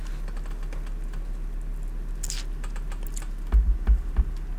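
Light tapping on a computer keyboard over a steady low hum, with a few soft knocks from about three and a half seconds in.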